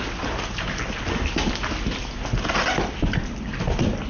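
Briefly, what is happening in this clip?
Pool water sloshing and splashing as dogs move about in a swimming pool, with scattered short knocks.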